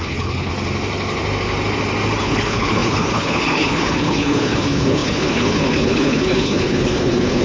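A full-size bus's diesel engine running as the bus drives along the road towards the listener and passes, a steady low hum that grows slowly louder.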